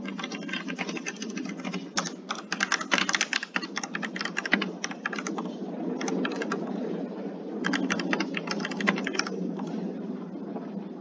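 Typing on a computer keyboard: runs of fast key clicks in several bursts over a steady low hum, stopping about nine and a half seconds in.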